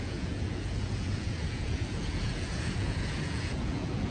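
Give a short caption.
Strong wind blowing, with a steady, uneven low rumble of wind buffeting the microphone.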